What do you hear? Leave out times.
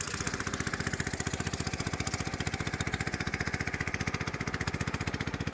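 Small petrol engine of a long-tail boat motor running steadily under way, a constant buzzing drone with no change in speed.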